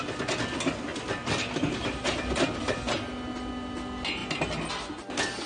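CNC angle-steel punching, marking and shearing machine running: a dense, irregular clatter of metallic clicks and knocks from its tooling, over a steady machine hum that fades about three and a half seconds in.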